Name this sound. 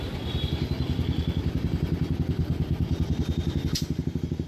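engine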